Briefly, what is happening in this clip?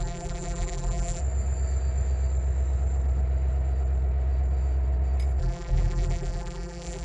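Norfolk Southern diesel freight locomotives rumbling as they roll slowly closer.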